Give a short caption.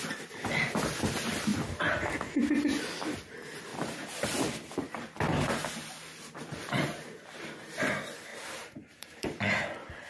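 Two people grappling on foam floor mats: irregular scuffling and dull thuds of bodies and gloves hitting the mat.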